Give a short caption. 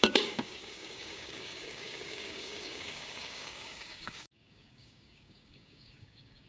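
Chicken pieces with lemongrass and galangal stir-fried in a metal wok.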